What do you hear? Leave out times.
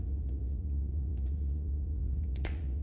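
Paintbrush scrubbing acrylic paint onto paper in short strokes, heard as brief dry swishes over a steady low hum.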